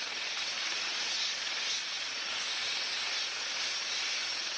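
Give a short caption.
Helicopter running on the deck with its main rotor turning: a steady turbine and rotor noise.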